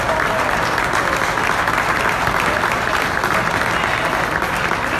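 Audience applauding: many people clapping steadily at once.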